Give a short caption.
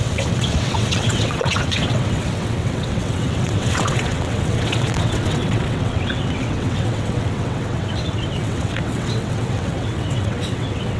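Open-air ambience over a shallow lotus swamp with faint scattered chirps and a handful of brief sharp clicks or knocks.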